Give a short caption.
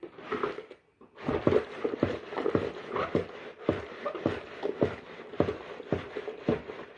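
Washing machine agitating a load with a stuffed toy in it.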